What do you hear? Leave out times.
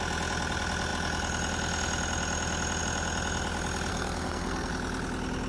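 Cat 289C compact track loader's four-cylinder diesel engine running steadily.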